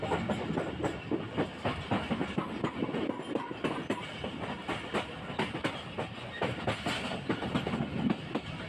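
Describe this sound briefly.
Passenger train running along the line, heard from aboard: steady rumble and rush of the ride with a rapid, continuous clatter of wheels on the rails.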